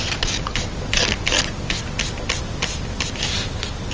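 Flat paintbrush wet with water stroking across marker-coloured paper: a run of faint, short brushing strokes at an uneven pace.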